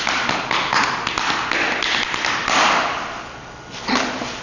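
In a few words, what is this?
hand slaps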